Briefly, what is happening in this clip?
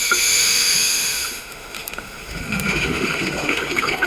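Scuba regulator breathing underwater, heard close up: a short hissing inhale.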